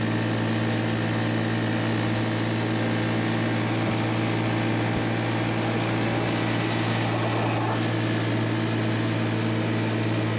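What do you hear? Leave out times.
The 125cc engine of a mini Jeep running steadily while driving along at an even cruising speed, its pitch holding constant.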